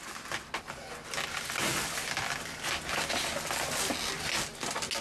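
Knife cutting and prying through a stiff plastic clamshell blister pack: crinkling plastic with irregular sharp cracks and snaps, the loudest about two seconds in.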